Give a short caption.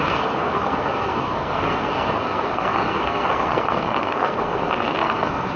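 Bicycle tyres rolling steadily over a gravel path, with wind rushing on the microphone: a continuous even noise with a few faint ticks.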